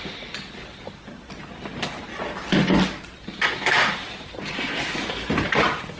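Packaging of a boxed kit being handled and set down on a desk: a few sudden knocks and rustling scrapes, two close together about two and a half seconds in, the loudest about a second later and another near the end.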